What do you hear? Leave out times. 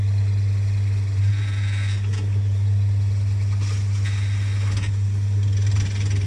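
Small bench drill press switched on, its motor running with a steady low hum while the bit bores lengthways through a wooden pen blank, with a few short scraping sounds from the cut.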